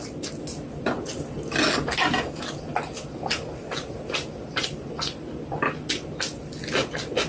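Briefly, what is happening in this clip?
Close-miked mouth sounds of a person eating rice and egg curry by hand: wet chewing, lip smacks and small clicks at an irregular pace.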